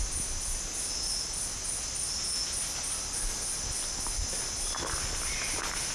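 Insects calling in a steady, high-pitched chorus with an even, rapid pulse, and soft footsteps on the trail underneath.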